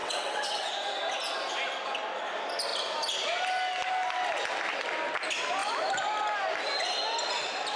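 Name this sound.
basketball game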